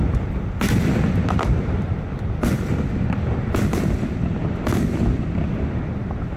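Aerial firework shells bursting overhead: sharp bangs about once a second, some in quick pairs, over a steady low rumble.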